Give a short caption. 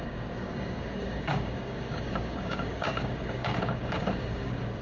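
Sharp plastic clicks and knocks from a partly disassembled HP Officejet 7612 inkjet printer being handled.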